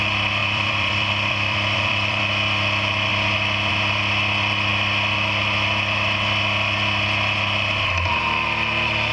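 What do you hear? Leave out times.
Yamaha MT-09's inline three-cylinder engine running at road speed, heard close from a bike-mounted camera over wind and road noise.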